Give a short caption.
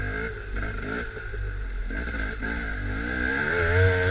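Dirt bike engine revving up and down continuously as it is ridden over rough ground, with some clatter from the bike.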